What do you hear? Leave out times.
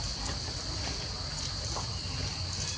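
Steady high-pitched drone of insects in the forest, with faint scattered rustles and ticks.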